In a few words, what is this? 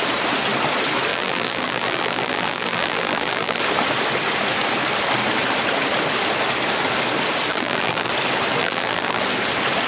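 stream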